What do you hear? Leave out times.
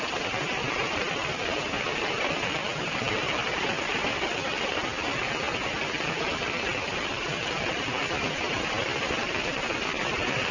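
Rain falling steadily on garden foliage and lawn: a dense, even hiss.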